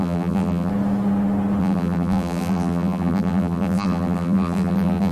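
Steady low hum in the room, with a few faint scattered clicks; the sharpest click comes about four seconds in.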